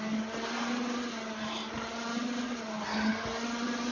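Stair-climbing machine's motor humming steadily, swelling and easing about once half a second in time with the climber's steps.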